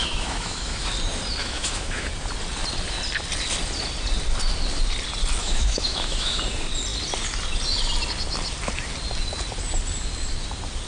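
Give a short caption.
Several small songbirds singing and chirping.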